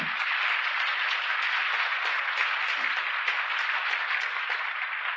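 Audience applauding: a dense, steady patter of many hands that thins slightly near the end.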